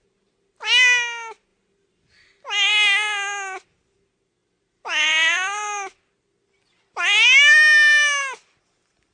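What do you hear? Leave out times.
Domestic cat meowing.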